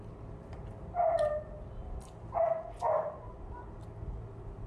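A dog barking three times in short calls that fall in pitch: once about a second in, then twice in quick succession around the middle.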